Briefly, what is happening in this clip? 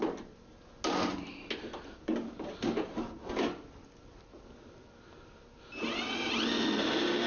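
Cordless drill boring through sheet metal to make holes for pop rivets.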